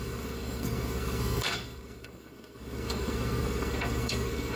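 A few sharp metallic clicks from a wrench and the freshly loosened upstream oxygen sensor being worked on the exhaust, the loudest about one and a half seconds in. Under them runs a steady low machine hum that dips briefly around the middle.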